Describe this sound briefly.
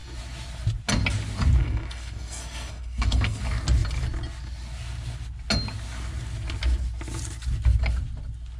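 Threaded steel pipe nipple being turned into a drain fitting with a pipe wrench.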